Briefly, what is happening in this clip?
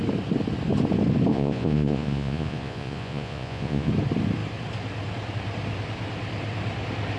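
Amtrak Sunset Limited passenger train approaching and running past over the railroad bridge.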